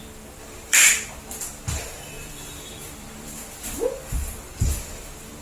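A single sharp plastic snap about half a second in, from a sports water bottle being closed, followed by a few soft low thumps of someone shifting and getting up on an exercise mat on a wooden floor.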